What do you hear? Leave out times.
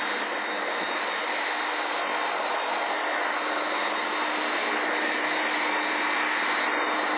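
Steady rush of aircraft engine noise heard through a narrow-band radio channel.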